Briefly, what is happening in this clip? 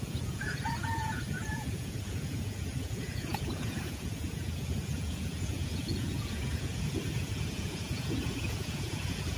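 Steady low outdoor rumble.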